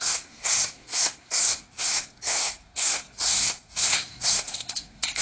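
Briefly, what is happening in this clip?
Aerosol spray can spraying red paint onto cast-iron grinder parts: one longer hiss.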